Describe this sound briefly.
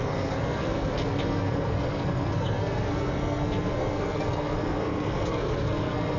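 Steady engine and road noise inside the cab of a moving motor vehicle on a paved road.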